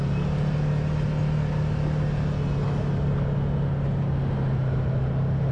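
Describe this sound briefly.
Can-Am Maverick X3 side-by-side's turbocharged three-cylinder engine running at a steady cruise, a constant low drone holding one even pitch.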